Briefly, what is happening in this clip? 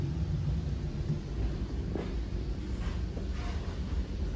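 Metra commuter train running, heard from inside a bilevel passenger car: a steady low rumble.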